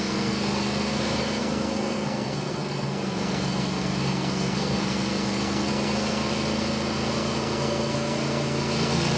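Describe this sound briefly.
Yamaha MT-10's crossplane inline-four engine running under way on the bike, its note rising and falling with changes in engine speed.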